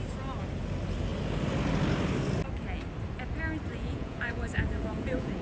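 Street traffic noise: a vehicle's rumble swells for a couple of seconds and cuts off suddenly just past halfway, leaving a lower rumble with a voice faintly speaking in snatches.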